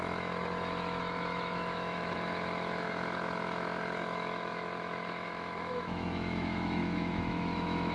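Air compressor running steadily while the pickup's tyres are being aired up; its sound changes about five and a half seconds in.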